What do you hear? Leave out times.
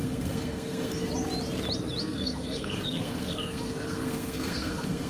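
Small birds chirping in short runs of quick notes, over a steady low hum.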